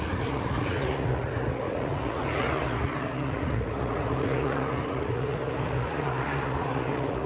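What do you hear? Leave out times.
Steady drone of a single-engine floatplane's propeller engine, a firefighting air tanker flying low over the lake.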